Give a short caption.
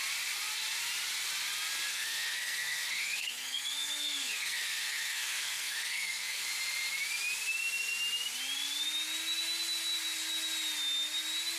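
A vacuum cleaner runs, driving a homemade air-turbine rotary tool whose twin turbines give a high whine.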